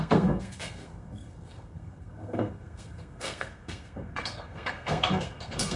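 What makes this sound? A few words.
spreader hopper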